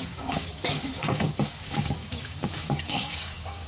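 A metal utensil clinking and scraping against a stainless-steel mixing bowl as noodles are tossed in it: a dozen or so short, irregular clicks and scrapes, the loudest right at the start and about three seconds in.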